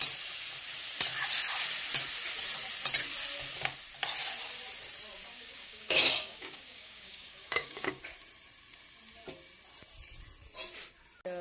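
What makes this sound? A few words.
frying food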